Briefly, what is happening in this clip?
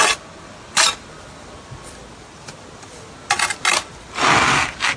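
Bricklayer's trowel working on mortar and brick: a scattering of short scrapes and taps.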